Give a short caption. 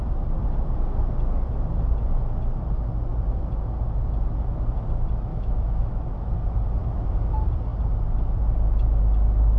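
Steady low rumble of a MAN TGA truck's engine and tyre noise, heard inside the cab while cruising on the highway.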